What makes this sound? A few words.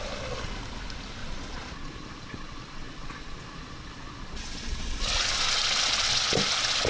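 simmering curry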